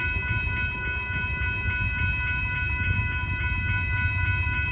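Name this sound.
crossing bell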